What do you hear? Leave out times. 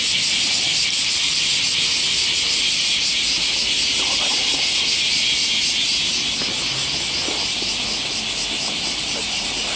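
Steady, high-pitched chorus of insects, an even shrill with a rapid fine pulse, with a few faint rustles and clicks of handling now and then.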